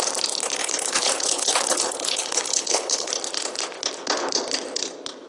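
Water dripping fast from a leak, many drops a second splashing in a dense run, thinning out and fading away near the end.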